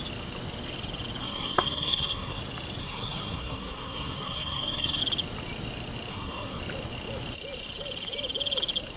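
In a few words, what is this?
cricket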